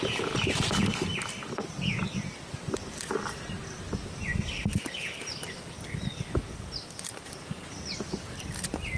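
Scissors snipping prawns over a steel plate: scattered sharp clicks, the loudest about four and a half seconds in. Repeated short high-pitched animal calls sound in the background.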